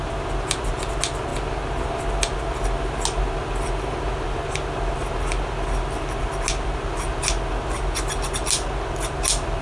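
Irregular sharp clicks and taps, scattered unevenly, with three louder ones in the last few seconds, over a faint steady hum.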